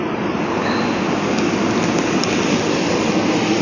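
Steady background rumble that swells slightly, with a couple of faint clicks.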